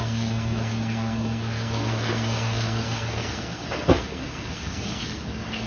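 Water sloshing and lapping in a backyard swimming pool under a steady low hum, with a single sharp knock about four seconds in.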